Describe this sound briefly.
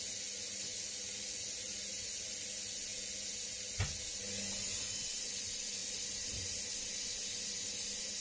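Front-loading washing machine in its wash cycle: the drum turning and soapy water sloshing through the laundry over a steady motor hum.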